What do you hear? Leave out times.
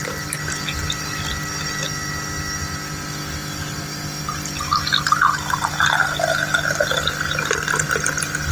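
Milky pink Kashmiri tea pouring from a jug into glass cups, filling them one after another.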